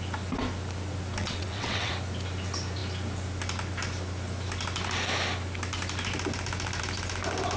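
Computer keyboard and mouse clicks at a desk: a couple of single clicks early, then a fast, even run of ticks near the end, over a steady low electrical hum, with a few soft breaths.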